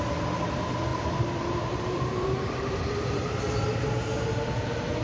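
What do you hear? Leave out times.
Taiwan Railway EMU500 electric multiple unit pulling out and accelerating past: a steady rumble of wheels on rail, with the electric motors' whine climbing in pitch, several tones rising together.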